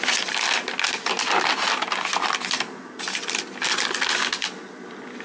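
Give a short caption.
Plastic packaging crinkling and crackling in irregular bursts with short pauses, as bubble wrap and an anti-static bag are pulled open and off a circuit board.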